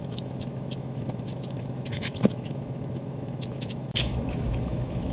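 Sunflower seeds being eaten from a plastic bottle: scattered sharp clicks and crackles as the seeds rattle in the bottle and the shells are cracked between the teeth, with one louder click about three and a half seconds in.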